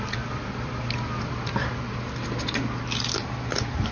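Close-up chewing of a last mouthful of chicharon: scattered wet mouth clicks and crunches, coming thicker about three seconds in. The pork crackling has gone tough and chewy rather than crisp.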